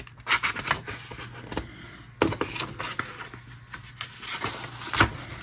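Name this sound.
paper page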